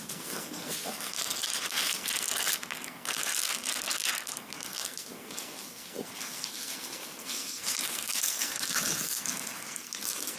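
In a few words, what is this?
crinkling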